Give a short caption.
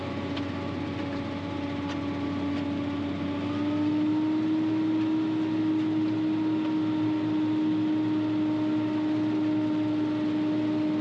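John Deere tractor running steadily under way, heard from inside its cab.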